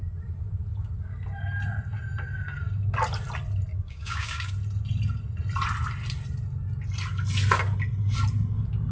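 Water poured from a hand dipper onto the soil of a freshly potted bougainvillea, in several short splashing pours starting about two and a half seconds in, over a steady low rumble.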